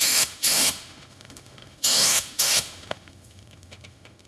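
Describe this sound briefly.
Aerosol brake cleaner hissing from the can onto a drum brake assembly in repeated bursts.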